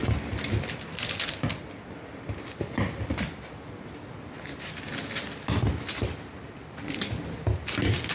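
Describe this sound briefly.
A Bengal kitten pouncing on a feather wand toy: irregular patter and scrabbling of paws and claws on a wooden floor, with soft thumps and rustles of the feathers.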